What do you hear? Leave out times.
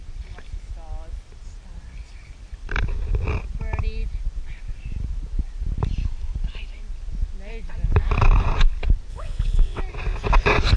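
Lake water splashing and lapping against a camera held at the water surface.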